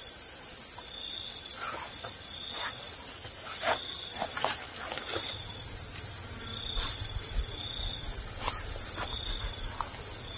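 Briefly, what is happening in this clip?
Steady high-pitched insect drone with a regular rhythm of short chirps running through it, faint overall.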